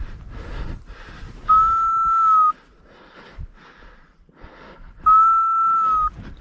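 A dog whistle blown twice, each a steady one-second blast, signalling the English pointers. Footsteps crunch in deep snow in between, and a brief sharp sound comes near the end.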